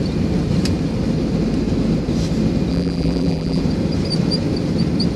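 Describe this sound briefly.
Cabin noise of an Airbus A319 on its takeoff roll: CFM56 engines at takeoff thrust and the rumble of the runway, a loud steady low roar.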